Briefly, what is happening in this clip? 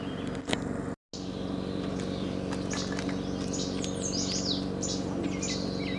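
Small wild songbirds chirping.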